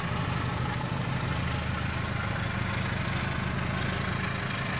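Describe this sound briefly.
A CC 203 diesel-electric locomotive's engine running as it passes.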